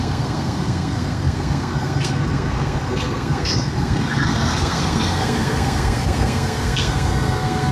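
Wirtgen W 200 cold milling machine running: a steady low diesel rumble with a steady mechanical whine over it, and a few short high-pitched chirps.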